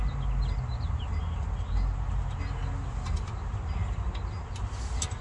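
Birds chirping in the background: a run of short, high, falling chirps over a low steady rumble, with a few faint clicks in the second half.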